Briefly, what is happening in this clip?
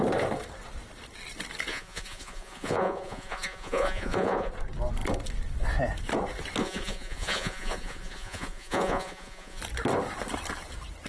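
Chopped firewood logs being picked up and tossed into a wheelbarrow: irregular sharp wooden knocks as logs land on each other and on the barrow's tub, a dozen or so spread through.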